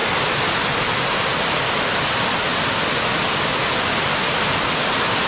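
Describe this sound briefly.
Barnafoss waterfall, a heavy torrent of a lot of water pouring through rock, heard as a steady, unbroken rush.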